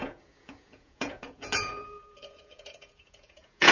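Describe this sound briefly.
Metal cookware and a spoon being handled: a few knocks and clinks, one ringing briefly.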